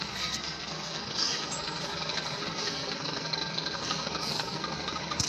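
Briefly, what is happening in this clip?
Scania fire engine's diesel engine idling steadily.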